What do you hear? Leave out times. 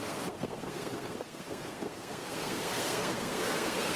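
Motorboat underway at speed: wind buffeting the microphone and water rushing and spraying off the hull and wake, loud and gusty, with a faint steady engine hum underneath.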